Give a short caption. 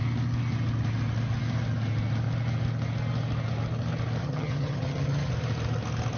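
Monster truck engines running at low speed, a deep steady rumble as the trucks roll past one after another.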